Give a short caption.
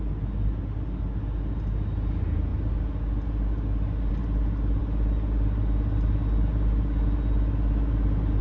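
Heavy truck's diesel engine running under way, with a steady low rumble and engine tone.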